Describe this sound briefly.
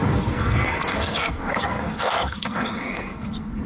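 Small sounds of a kayak on the water while a hooked smallmouth bass is fought.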